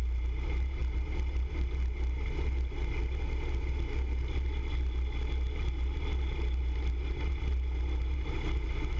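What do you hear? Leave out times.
Motorcycle being ridden at a steady town speed, heard from a camera mounted on the bike: its engine runs evenly under a constant low wind rumble, with no sharp changes.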